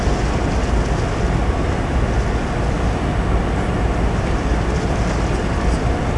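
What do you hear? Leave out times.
Steady wind rumble on the microphone over a constant ship's machinery hum with a faint steady tone, on an open deck.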